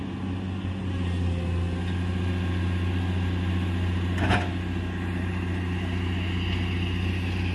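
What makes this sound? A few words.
excavator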